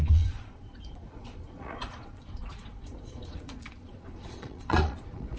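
Spoonfuls of wet minced-meat filling dropped onto a tortilla, with soft plops and small scraping sounds, a low thud just after the start, and one sharp knock about five seconds in.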